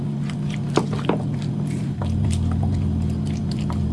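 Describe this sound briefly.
Silicone spatula mixing peeled garlic cloves through a sticky red pepper paste and rice syrup coating.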